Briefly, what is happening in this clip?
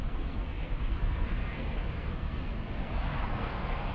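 Airliner's engines heard close by.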